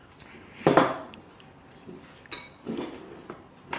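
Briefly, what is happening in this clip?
A plastic spatula scraping and knocking against a nonstick frying pan and ceramic bowls as fried rice is dished out, with spoons clinking on the bowls.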